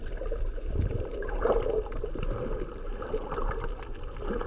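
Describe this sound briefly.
Underwater sound picked up by a camera held below the surface: muffled water sloshing and gurgling over a steady low rumble.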